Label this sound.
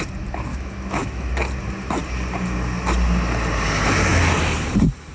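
footsteps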